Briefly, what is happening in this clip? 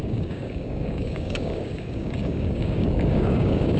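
Mountain bike riding down a dirt and gravel fire road, heard from a camera on the bike or rider: an even noise of tyres on dirt mixed with wind on the microphone.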